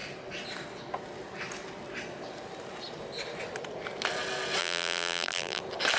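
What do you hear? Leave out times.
Metal clicks, clinks and scrapes as a Daelim S300 scooter's front brake caliper and its pads are handled and worked with a screwdriver.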